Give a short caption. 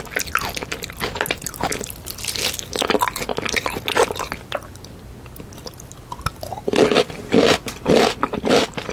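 Close-miked crunching and chewing of sauce-coated Korean fried chicken, its crisp coating crackling with each bite.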